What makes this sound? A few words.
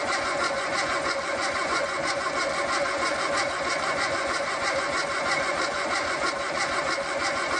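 starter motor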